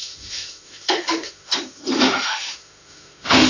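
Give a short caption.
A dosa sizzling on a hot tawa while a metal spatula scrapes and clinks against the pan.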